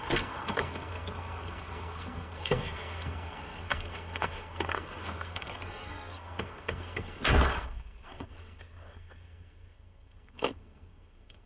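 Cab door of a MAN truck slammed shut about seven seconds in, one heavy thump that is the loudest sound, after scattered knocks and clicks as someone climbs into the cab. A low steady hum runs underneath, and a short high beep sounds about five and a half seconds in.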